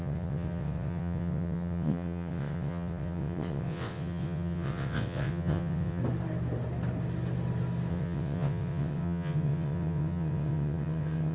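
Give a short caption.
Scania K230UB bus's five-cylinder diesel engine heard from inside the saloon while the bus is under way.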